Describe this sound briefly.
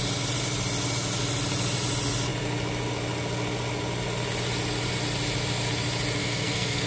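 Work Sharp Ken Onion sharpener with its blade grinding attachment running steadily at slow speed, a constant motor hum.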